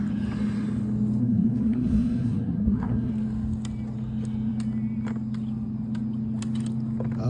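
A steady low electric hum with two pitches, like a small electric motor such as a kayak trolling motor running, with scattered light knocks and clatter as a large bass is worked in and netted beside a kayak.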